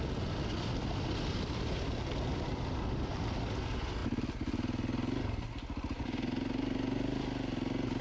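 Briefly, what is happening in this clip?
Beta RR 450 four-stroke single-cylinder dirt bike engine running under changing throttle, revving up and easing off again and again.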